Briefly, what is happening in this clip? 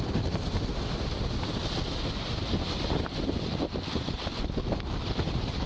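Strong gusty wind buffeting the microphone as a steady deep rumble, over a hiss of wind and choppy river water that swells and fades with the gusts.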